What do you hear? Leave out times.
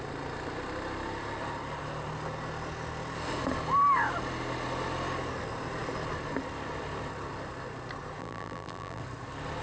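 ATV engine running steadily while riding a dirt trail.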